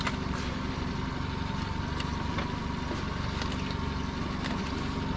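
Small boat's engine idling steadily, with a faint thin whine held above it and a few light clicks.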